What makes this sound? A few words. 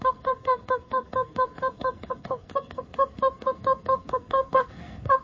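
squeak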